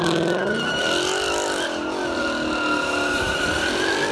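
A car's engine revving up and down while its tyres squeal in a long, steady skid, as in a burnout or donut.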